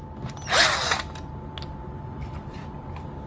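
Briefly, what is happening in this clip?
Cordless drill run in five short bursts of whirring, with ratcheting from its keyless chuck as a drill bit is tightened in it.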